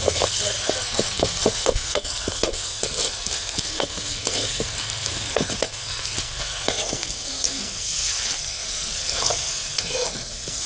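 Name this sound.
frying pan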